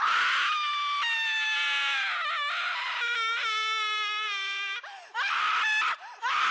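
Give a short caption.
A voice screaming in a series of long, harsh screams separated by short breaks.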